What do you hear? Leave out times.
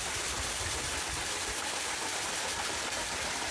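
Electric centrifugal water pump running steadily, its jet of water splashing onto a spinning wheel of metal dish blades in a continuous rush of spray.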